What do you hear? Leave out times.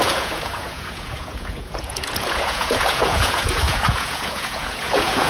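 Yellow Labrador splashing through shallow sea water, its legs and paws slapping the water in irregular splashes as it lunges at fish.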